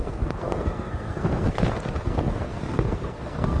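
Low, uneven rumbling noise, like wind buffeting the microphone, with faint thin tones in the background.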